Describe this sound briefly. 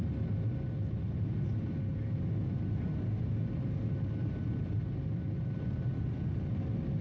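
Cabin noise of a jet airliner climbing after takeoff: a steady deep rumble from the wing-mounted turbofan engines and the rushing air, with a thin hum holding one pitch above it.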